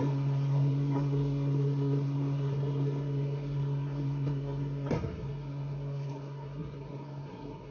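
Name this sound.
machine hum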